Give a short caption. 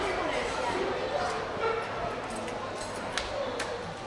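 Indistinct voices chattering in a large hall, with occasional sharp clinks of cutlery and crockery.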